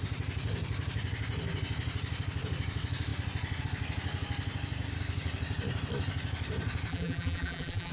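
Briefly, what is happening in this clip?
A small engine running steadily with a low, even pulse.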